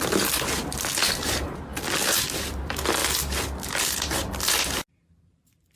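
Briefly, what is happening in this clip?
Hands squeezing slime.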